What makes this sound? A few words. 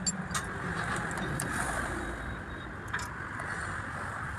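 hand tools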